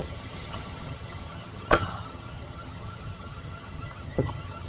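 Three sharp clinks of a spoon and glassware at a dining table, roughly two seconds apart, the middle one the loudest, over a low steady outdoor hum. Faint chirping runs through the second half.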